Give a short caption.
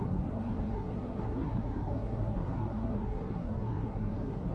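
A 2024 VW Golf R (Mk8) on the move: steady road and tyre rumble with the hum of its 2.0-litre turbocharged four-cylinder underneath.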